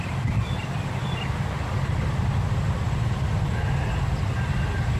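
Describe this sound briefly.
Wind rumbling on the microphone in an open field.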